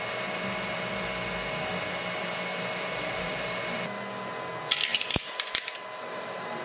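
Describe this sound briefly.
Anycubic Vyper 3D printer's cooling fans humming steadily with the printer at rest after a finished print.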